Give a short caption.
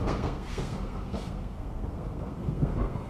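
Stockholm metro train running along the track, heard from inside the carriage.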